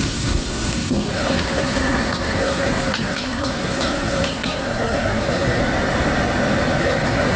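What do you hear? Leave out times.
Egg fried rice sizzling in a hot wok as it is stir-fried, with a metal ladle or spatula scraping and clanking against the pan.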